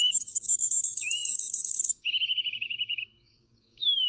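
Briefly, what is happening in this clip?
Small songbirds chirping in short high notes.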